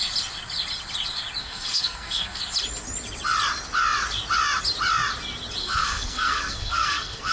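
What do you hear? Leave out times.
Small birds chirping steadily in the background.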